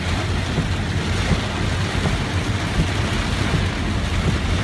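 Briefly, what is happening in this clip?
Heavy rain on a moving car, heard from inside the cabin: a steady rushing hiss of rain and wet road over a low driving rumble.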